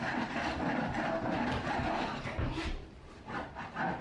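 Old wooden floorboards and debris scraped and rubbed by hand, with a couple of dull knocks about two seconds in and a short lull near the end.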